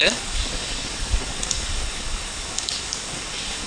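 A few faint computer mouse clicks, in two close pairs about a second apart, over low room noise.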